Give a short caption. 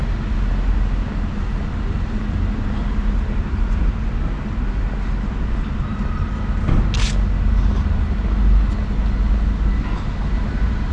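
Steady low rumble of a running vehicle.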